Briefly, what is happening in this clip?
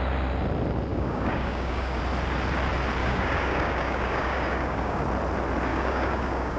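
Paramotor flight.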